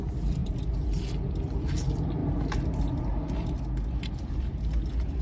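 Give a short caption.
Eating noises inside a parked car.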